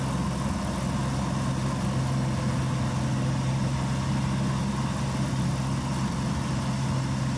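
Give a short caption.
Engine of a Kaneko hammer-knife flail mower on a rubber-tracked crawler running steadily under load, with the flail rotor chopping weeds.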